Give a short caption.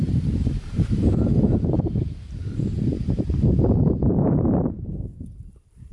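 A ridden horse walking on an asphalt road toward the microphone.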